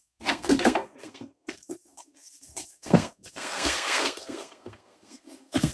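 A large cardboard shipping box being pulled open by hand: cardboard flaps scraping and packing paper rustling, with a sharp knock about three seconds in.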